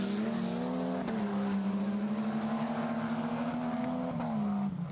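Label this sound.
truck engine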